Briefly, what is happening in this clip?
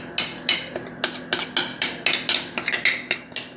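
Metal spoon clinking and scraping against a glass mixing bowl in quick, irregular strokes as cake batter is scraped out into the pan.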